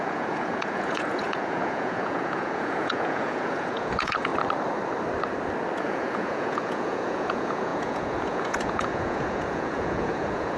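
River water running steadily, with a handful of sharp clicks and knocks over it; the loudest is a short cluster about four seconds in.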